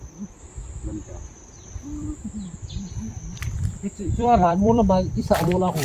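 A steady, high-pitched insect drone, wavering slightly in pitch, with a low rumble underneath; a voice starts talking over it about four seconds in.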